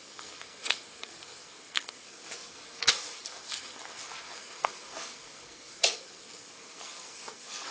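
Scattered sharp clicks and taps at irregular intervals over faint room hiss, two of them louder than the rest.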